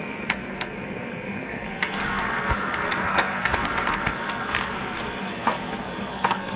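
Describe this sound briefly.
Analogue TV static.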